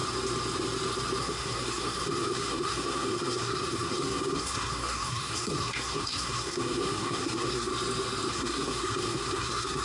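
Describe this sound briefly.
A water tap running steadily into a sink, with a few faint clicks on top.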